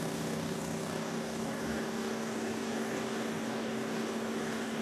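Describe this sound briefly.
MEP-002A military generator's two-cylinder diesel engine running steadily under heavy electrical load, holding its speed without bogging down.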